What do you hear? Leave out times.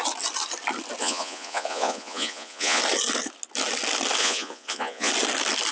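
Packaging crinkling and rustling in uneven bursts as it is unwrapped by hand.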